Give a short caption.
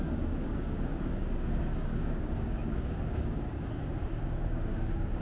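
Steady low rumble inside a commuter train carriage as the train runs.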